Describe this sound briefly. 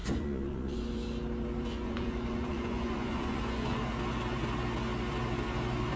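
Microwave oven being started.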